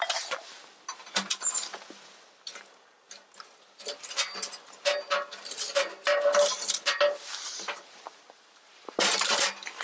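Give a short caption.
Metal cookware and utensils being handled: a run of sharp clinks, knocks and scrapes in clusters, some with a short ringing note.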